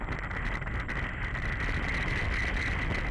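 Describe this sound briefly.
Wind rushing over the microphone of a camera on a moving BMW G 650 GS Sertao motorcycle, with the bike's running and road noise underneath.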